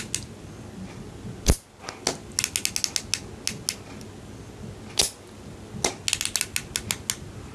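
NovoPen Echo insulin pen's dose selector being turned, clicking in quick runs of several clicks, with a few single louder clicks between them, as a dose is dialled up to prime the pen.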